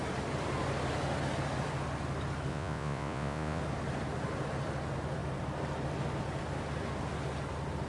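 Steady low drone of a boat engine, with an even wash of wind and water noise over it.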